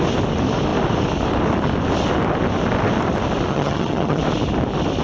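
Steady, loud wind buffeting the microphone over the wash of choppy water.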